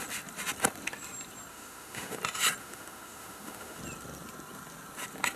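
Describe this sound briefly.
Small tits feeding at winter feeders.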